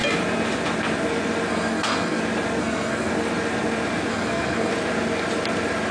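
Steady hum of a running kitchen appliance, with one sharp clink of a metal serving fork about two seconds in and a few fainter taps.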